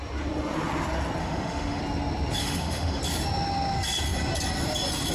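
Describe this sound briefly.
Bombardier Flexity 2 light rail tram passing close by, its wheels and running gear rumbling on the track.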